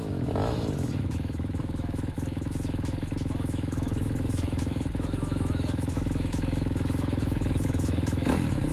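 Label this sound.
dirt bike engine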